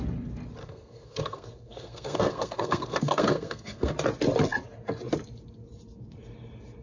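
Cardboard parts box being opened and handled as a new distributor rotor is taken out: a run of irregular crackling and rustling for about four seconds, starting about a second in.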